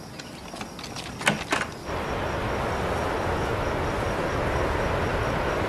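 A few light clicks and taps in the quiet, then, from about two seconds in, a steady even hiss of outdoor ambience from a film soundtrack.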